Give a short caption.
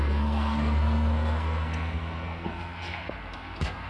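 A car passing close by.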